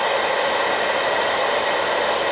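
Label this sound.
hair dryer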